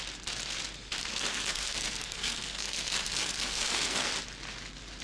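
A bag being handled, rustling and crinkling unevenly, with a short dip a little over a second in and a quieter stretch near the end.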